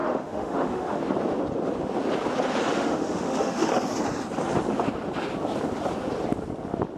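Wind rushing over an action camera's microphone while riding fast down a groomed ski run, mixed with the scrape of edges carving packed snow. The rush grows harsher and brighter about three seconds in.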